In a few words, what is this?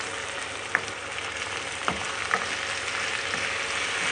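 frying food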